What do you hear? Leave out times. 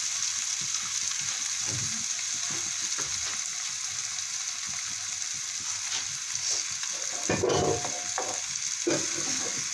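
Chopped onion, tomato and green chilli sizzling in oil in a frying pan, with a spatula clicking and scraping against the pan as they are stirred.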